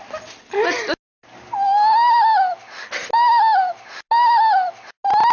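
A dog whining in high, drawn-out whines, four of them, each rising and then falling in pitch. The sound cuts off abruptly near the end.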